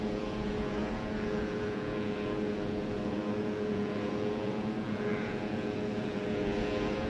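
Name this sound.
forage harvester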